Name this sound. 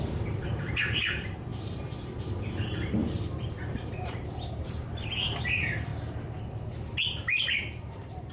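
bulbul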